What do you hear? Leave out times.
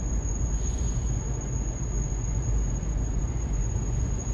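Steady low rumble inside a Moscow metro 81-765 'Moskva' train car.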